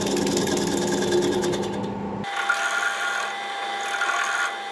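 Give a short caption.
Wood lathe running with a steady motor hum while a gouge cuts into the spinning plum-wood bowl blank, hollowing out its inside with a rough, uneven cutting noise.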